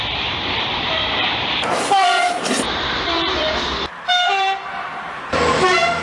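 Passing train rushing by close up, then a quick series of short SNCF train horn blasts, each cut off abruptly as the audio jumps from one train to the next.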